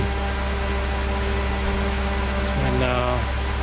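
Steady hum of an electric fan running, with a short wordless vocal sound from a man about three seconds in.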